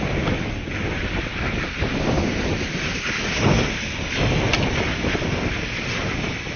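Wind buffeting the microphone of a moving skier's camera, over the hiss of skis sliding on packed snow.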